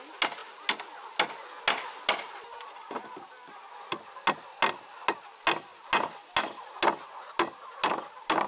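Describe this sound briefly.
Claw hammer driving nails into wooden roof boards.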